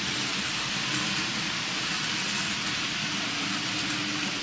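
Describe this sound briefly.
N gauge model trains running around the layout: a steady hiss of wheels on the rails with a faint low motor hum underneath.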